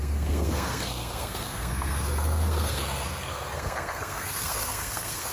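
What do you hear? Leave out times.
Mud-terrain tires of a lifted Toyota Tundra running through slush: a steady wet hiss of slush thrown off the tread. Wind blows on the microphone held out of the moving truck.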